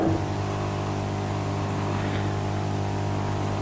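Siron 850A hot air SMD rework station running with its air flowing, giving a steady low hum and light hiss as the heat is turned down to minimum.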